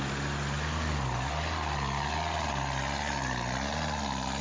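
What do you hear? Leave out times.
Lifted first-generation Nissan Terrano climbing a muddy slope under hard throttle.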